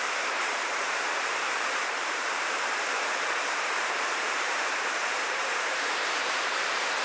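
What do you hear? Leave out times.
The East Lyn River rushing down a small waterfall and over boulders: a loud, steady rush of falling water.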